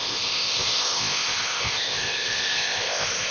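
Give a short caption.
Small petrol engine running close by at steady speed.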